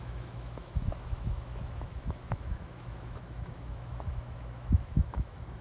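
Footsteps in fresh snow, heard as soft, irregular low thumps from a handheld phone's microphone, loudest in a quick cluster near the end, over a steady low hum.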